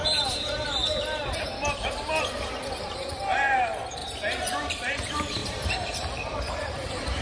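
Basketballs bouncing on a hardwood arena floor, echoing in the big hall, with repeated short squeaks of sneakers on the court.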